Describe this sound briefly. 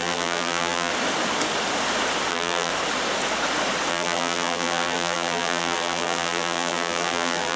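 Shallow, rocky river rapids rushing steadily over boulders.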